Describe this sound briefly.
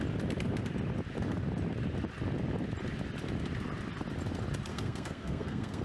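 A 7¼-inch gauge miniature steam train running at speed, heard from the car right behind the locomotive: a loud, steady rumble with a rhythmic clatter of wheels on the rails and many small clicks.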